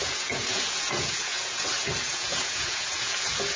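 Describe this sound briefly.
Diced onion sizzling in hot oil in a nonstick frying pan, with a wooden spoon stirring and knocking against the pan.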